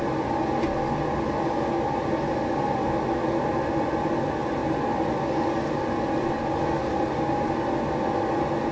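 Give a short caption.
Steady mechanical hum and hiss of room background noise, unchanging throughout.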